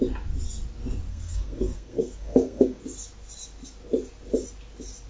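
A dry-erase marker writing on a whiteboard: about a dozen short, irregular squeaky strokes as the characters of a matrix are written.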